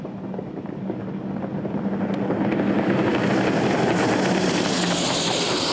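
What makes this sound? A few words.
powerboat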